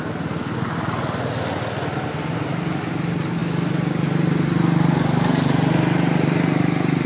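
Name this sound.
engine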